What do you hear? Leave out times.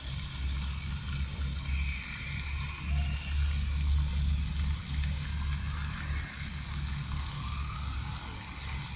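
Pond fountain jet splashing: a steady hiss of falling water, with a fluctuating low rumble underneath and a few faint chirps.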